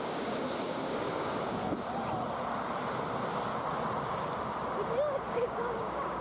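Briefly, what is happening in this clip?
Airbus A380 on final approach passing low overhead: a steady jet roar.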